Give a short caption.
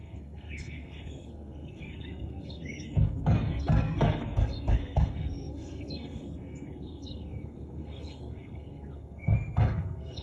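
Small birds chirping over a steady low rumble.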